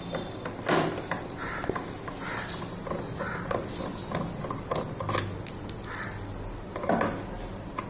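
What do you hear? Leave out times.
Screwdriver and the TV's plastic table stand knocking and clicking as the stand is unscrewed from the back of an LED TV: a handful of sharp knocks spread through.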